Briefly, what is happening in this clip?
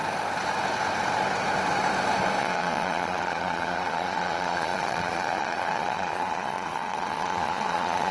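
Vintage Handy Hannah metal electric hair dryer running: a steady whir of its motor and fan blowing air, with a low electric hum underneath.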